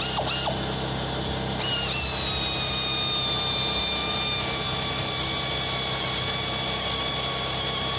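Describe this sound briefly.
A small motor running steadily with a machine whine.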